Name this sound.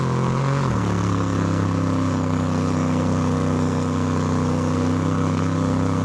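engine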